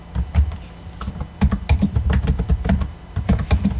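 Typing on a computer keyboard: a rapid run of key clicks that starts about one and a half seconds in, after a couple of isolated taps.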